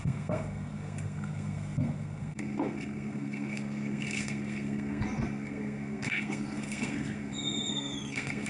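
A metal knife and a slotted steel spatula click and scrape against a shallow steel pan while set agar (China grass) jelly is cut and lifted out in cubes. There are a few sharp taps, the loudest about one and a half and five and a half seconds in, and a brief high squeak that falls in pitch near the end. A steady low hum runs underneath.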